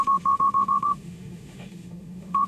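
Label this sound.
car alert chime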